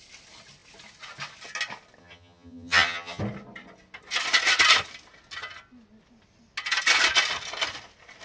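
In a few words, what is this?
masonry work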